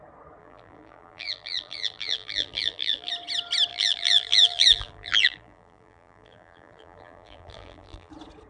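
Rose-ringed parakeet giving a rapid series of shrill squawks, about four a second, for around four seconds, ending in one longer call. Fainter calls follow near the end.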